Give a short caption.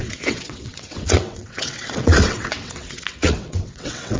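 Glossy slime mixed with clay and glitter being kneaded, folded and pressed by hand, giving a continuous run of irregular crackles, clicks and small pops as trapped air breaks in the slime.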